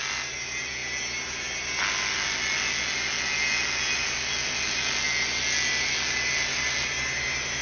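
TIG welder arc on an aluminium alloy wheel: a steady buzz and hiss with a low mains-like hum, as the crack in the rim is welded.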